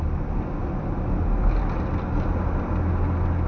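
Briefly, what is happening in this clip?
A car driving at low speed, heard inside the cabin.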